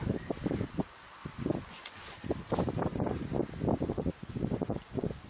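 Plastic air filter housing lid of a BMW E46's M43 engine being pressed and worked by hand, a run of irregular knocks, clicks and creaks with a short pause about a second in. The lid will not seat because the air filter inside is not inserted properly.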